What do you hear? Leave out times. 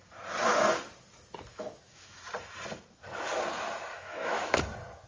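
Long wooden planks being shifted and slid against each other on a rack: a few scraping swells with light knocks.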